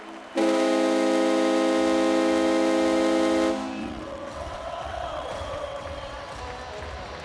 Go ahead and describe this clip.
New York Islanders Score Goal, December 2011
Ambiance as the New York Islanders scored a goal at Nassau Coliseum sometime in December 2011. Recorded with a Zoom H4N.
field-recording, goal, hockey, horn, sports